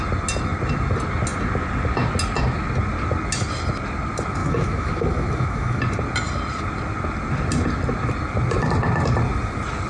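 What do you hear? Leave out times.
Paneer cubes dropped by hand into a nonstick frying pan with a little oil: scattered soft taps and clicks.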